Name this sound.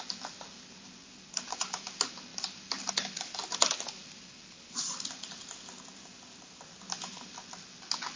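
keyboard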